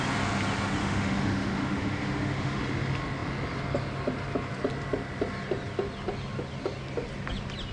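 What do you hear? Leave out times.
Steady low engine hum.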